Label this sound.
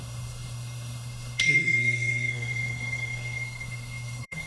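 phone notification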